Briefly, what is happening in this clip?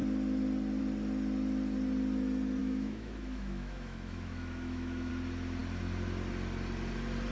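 A car engine idling steadily, heard close at the exhaust tip.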